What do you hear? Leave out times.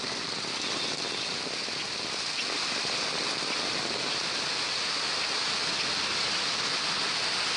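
Loud, steady rush of fast-flowing floodwater running along a flooded street in heavy rain.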